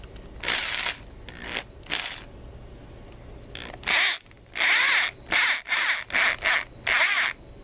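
Electric drill run in short trigger pulls, its motor whine rising and falling with each burst. There are a few brief bursts in the first half, then a quick series of about six in the last few seconds.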